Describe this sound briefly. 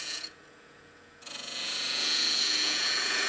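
Hand-held turning tool cutting a spinning pale wood spindle on a Record Power wood lathe.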